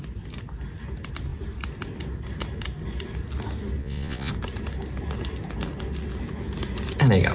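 Irregular small clicks and taps of hard plastic as a translucent plastic ring accessory is pressed and worked onto the Revoltech joint pegs of an action figure's head, a tight fit.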